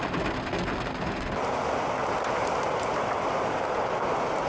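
Rain falling, heard from inside a vehicle, then a sudden change about one and a half seconds in to the steady rushing wind noise of a large tornado, with a few sharp cracks.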